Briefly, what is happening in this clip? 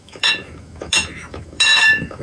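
Metal spoon clinking against a ceramic bowl, dozens of short light clinks at an irregular pace, mixed with a few longer eating sounds.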